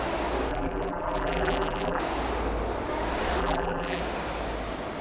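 Concept2 rowing machine's air-resistance flywheel fan whooshing under hard rowing, swelling with each drive stroke about every two seconds. Near the end the rowing stops and the whoosh fades as the flywheel spins down.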